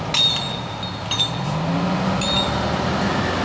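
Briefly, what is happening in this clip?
Heavy diesel engine of a Madill 123 tracked grapple yarder running as the machine travels.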